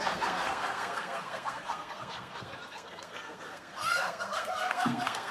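Audience laughing, many voices together, easing off and then swelling again with one louder laugh about three and a half seconds in.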